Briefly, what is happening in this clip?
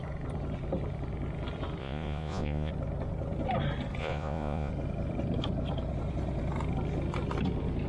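Boat engines idling with a low, steady hum.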